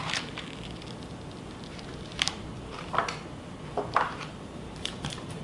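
Plastic self-adhesive laminating sheet and paper rustling under hands as they press and smooth the sheet down onto a printed page: several short crinkly swishes, spaced a second or so apart.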